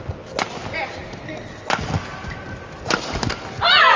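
Badminton rackets hitting the shuttlecock in a doubles rally: three sharp hits about a second and a quarter apart, with a falling squeal at the very end.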